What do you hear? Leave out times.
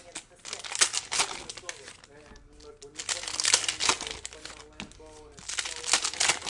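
Foil wrappers of Panini Prizm retail card packs being torn open and crinkled by hand, one pack after another.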